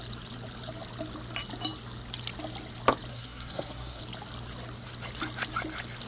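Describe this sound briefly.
Kitchen tap water running quietly into the sink, with a few light clicks and clinks of dishes being handled.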